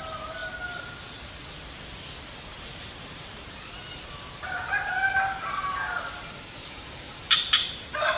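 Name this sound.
rooster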